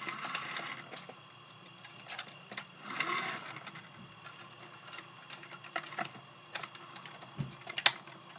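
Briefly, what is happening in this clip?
Removable body panels of a 1/18 scale Smart Fortwo model being fitted back on by hand: scattered light clicks and snaps as the panel clips seat, with a few short stretches of rubbing and scraping. One sharper snap late on is the loudest.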